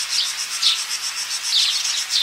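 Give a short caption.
Small birds chirping.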